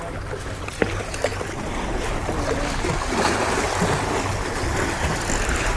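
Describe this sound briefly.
Wind buffeting the microphone over small waves washing and splashing against jetty rocks.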